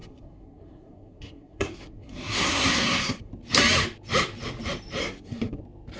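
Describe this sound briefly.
Cordless drill motor run in short bursts as a bit is fitted into its chuck.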